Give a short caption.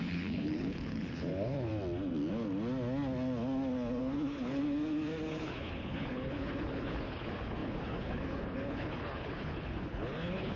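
450-class motocross bike's engine, heard from on the bike, revving hard and rising and falling in pitch as the rider races down the track.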